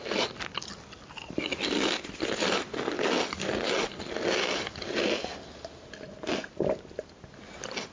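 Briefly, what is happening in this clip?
Thin potato chips bitten and chewed close to the microphone.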